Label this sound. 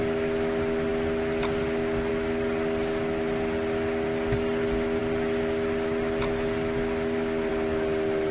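hum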